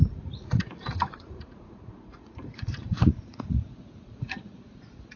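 Scattered sharp clicks and a few dull knocks from handling fishing tackle in a wooden boat while a small fish is taken off the hook.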